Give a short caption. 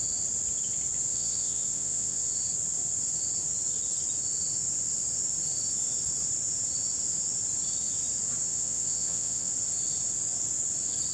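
Insects droning steadily in a high, shrill tone.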